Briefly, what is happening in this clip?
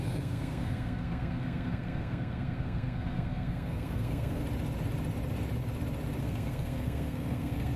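Mi-8 helicopter's twin turbine engines and main rotor running steadily, a heavy low hum under a thin high turbine whine, heard from on board.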